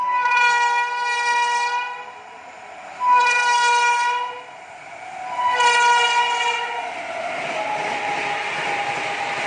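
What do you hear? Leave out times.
Locomotive horn of the Jaynagar–Amritsar Clone Humsafar Express sounding four blasts.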